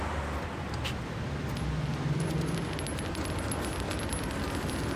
Wollankstraße, Soldiner Kiez, Wedding, Berlin, Deutschland - Wollankstraße 61, Berlin - Walking frame on cobble stone
Eine ältere Dame mit Hund schiebt ihren Rollator über die Pflastersteine - an der Hundeleine baumelt ein kleiner Metallring, der über den Stein schleift und dabei ein klingelndes Geräusch verursacht.